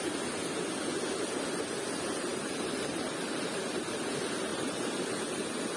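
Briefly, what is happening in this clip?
Shallow river rushing over rocks: a steady, loud rush of flowing water.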